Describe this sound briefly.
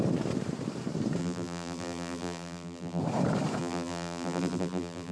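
Wind rushing over the microphone of a skier moving downhill, mixed with the hiss of skis sliding on snow; it swells and drops in irregular gusts.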